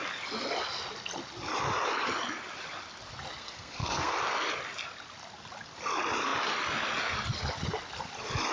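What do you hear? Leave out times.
Small waves washing in at an even pace.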